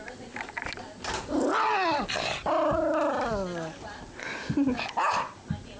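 A dog vocalizing in two long calls, about two seconds in: the first rises then falls, and the second slides down in pitch. Short, sharp sounds follow near the end.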